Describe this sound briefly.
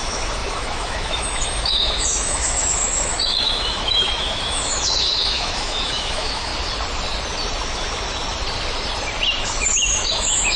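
Hot oil sizzling in a frying pan as dried red chillies and sliced onions fry, a steady hiss with scattered crackles and spatters.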